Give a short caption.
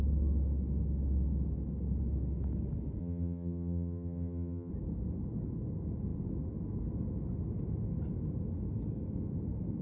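Boeing 737 jet engines at takeoff thrust, heard inside the cabin.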